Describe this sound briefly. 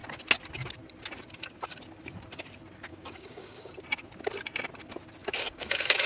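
Hand work under a car's hood.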